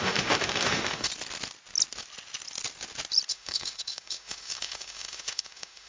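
Plastic shopping bag rustling and crinkling as it is handled, dense for the first second and a half, then thinning to scattered crackles and clicks.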